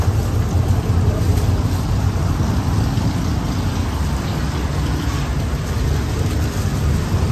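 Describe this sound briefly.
Steady low rumble of street traffic with indistinct voices in the background.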